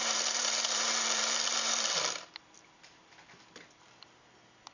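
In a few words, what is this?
sail winch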